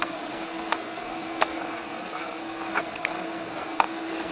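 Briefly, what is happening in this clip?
Steady hum with a constant low tone and hiss, with scattered faint clicks.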